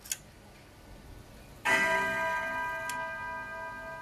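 A small click, then about two seconds in a hammer of a Hermle 451-053H grandfather clock movement strikes the steel chime rods, which ring on, slowly fading. It is the repaired movement's chime side working on test.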